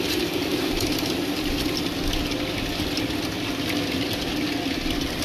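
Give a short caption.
N-scale model trains running on track.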